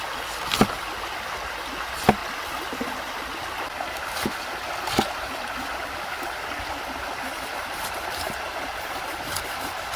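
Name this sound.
stream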